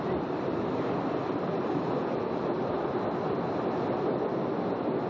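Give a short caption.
Postojna Cave tourist train running along its rails: a steady, unbroken rumble of the moving cars and wheels.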